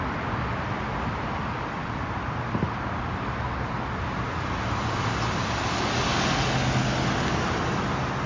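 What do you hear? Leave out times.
Road traffic: a steady rumble of cars on a multi-lane road.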